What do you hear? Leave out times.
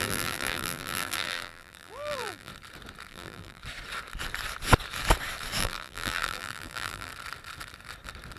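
Strong gusty wind buffeting the camera microphone, rising and falling in loud surges.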